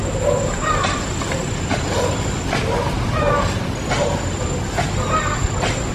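Farm animals making short repeated calls, one about every three-quarters of a second, over a thin steady high-pitched tone.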